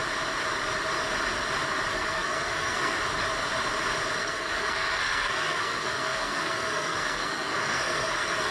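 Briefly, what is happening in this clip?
Steady rush of wind and road noise over the camera at speed, with the even drone of a Piaggio Beverly 500 scooter's single-cylinder engine at a constant cruise.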